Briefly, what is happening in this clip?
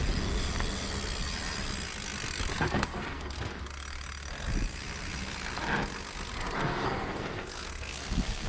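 Mountain bike descending a dirt forest trail: tyres rolling over dirt and leaves with the bike rattling and the freehub ticking, under a heavy rumble of wind on the microphone. A few sharper knocks come over bumps.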